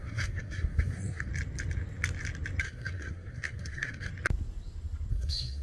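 A cat crunching dry kibble: a quick irregular run of sharp crunches for about four seconds, ending in one louder click. Under it, a steady low rumble.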